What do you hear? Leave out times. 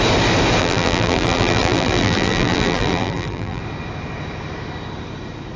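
Running Wärtsilä 18V46 V18 medium-speed diesel generator engines.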